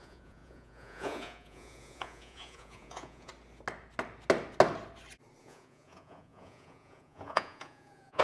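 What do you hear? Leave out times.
Motorcycle front axle being knocked through the fork with a hammer.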